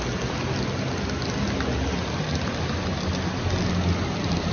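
Shallow river water rushing over a flat rock bed, a steady, even hiss.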